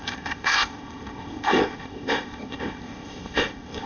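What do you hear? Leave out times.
Crisp toast biscuits being bitten and chewed: irregular dry crunches and crackles, with a few longer, louder crunches spread through.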